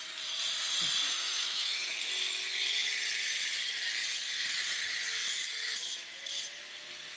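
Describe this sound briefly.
Handheld power grinder cutting stone: a steady high hiss.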